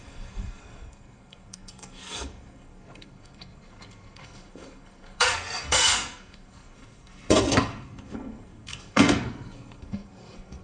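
Cookware being handled: a metal utensil scraping and clattering against a frying pan and a pot. It comes in three loud bursts about two seconds apart, with a fainter clink about two seconds in.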